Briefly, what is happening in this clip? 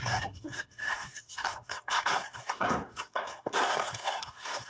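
Plasterer's float rubbing and scraping over fresh cement render on a wall, in many short, irregular strokes.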